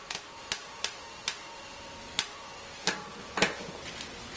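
Socket and wrench tightening a bicycle cassette lockring: about seven short, sharp metallic clicks at uneven intervals.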